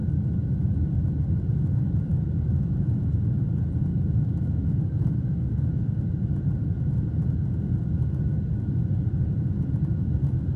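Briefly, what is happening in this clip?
Boeing 747 jet engines and airflow heard from inside the cabin during the climb after takeoff: a loud, steady, unbroken low rumble with a faint steady high tone above it.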